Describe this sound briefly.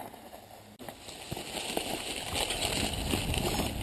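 Mountain bike riding down a dirt trail covered in fallen leaves.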